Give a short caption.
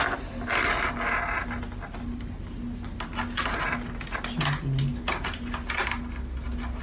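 Scattered clicks and knocks of a cheap computer mouse being handled and tried out on a desk.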